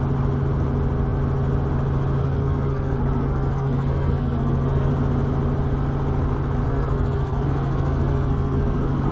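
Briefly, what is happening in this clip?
Robinson R44 helicopter heard from inside its cockpit during takeoff and climb-out: the steady drone of its piston engine and main rotor.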